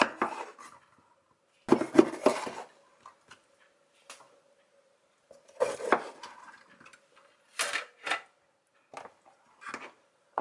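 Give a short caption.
Kitchen knife slicing bell peppers on a wooden cutting board: irregular crisp cuts, with the blade knocking on the board, some strokes coming in quick runs.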